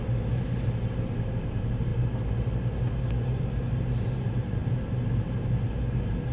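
Car wash air dryers blowing behind the closed entrance door, heard from inside a waiting car as a steady low rumble.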